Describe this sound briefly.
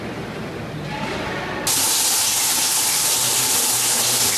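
Swimmer's freestyle strokes splashing in a pool, heard as a steady wash of water noise.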